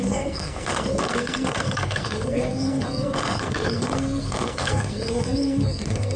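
Hard plastic toy car body and chassis handled and worked on, giving sharp clicks and knocks about a second in, a little later, and again past three seconds. Behind it, a low cooing bird call repeats throughout.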